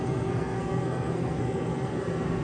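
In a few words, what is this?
machine spindle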